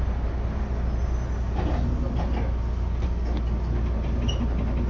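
Tokyo Monorail car running, a steady low rumble heard from inside the cabin, with a few faint knocks in the middle and a brief high chirp near the end.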